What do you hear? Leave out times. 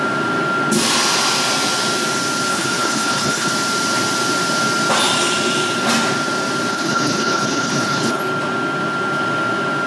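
A brush working adhesive onto a boot's sheepskin lining, a soft rushing sound over a faint steady hum.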